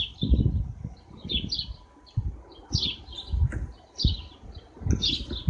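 House sparrows chirping, many short chirps in quick bursts, over irregular low thumps and flutters.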